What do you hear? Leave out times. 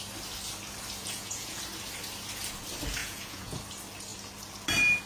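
Egg-battered zucchini slices frying in a pan of oil, a faint steady crackle.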